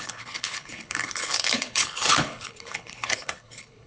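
Plastic packaging crinkling and tearing as an adhesive stick-on sponge holder is unpacked: a run of small sharp crackles, with a few louder ones around the middle.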